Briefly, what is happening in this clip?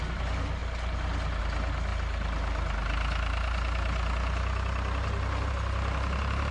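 John Deere 820 diesel tractor engine running steadily, pulling and driving a New Idea 551 square baler in the field.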